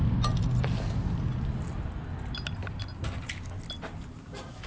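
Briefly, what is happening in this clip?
Keys jingling and clinking while walking, over a low rumble of movement.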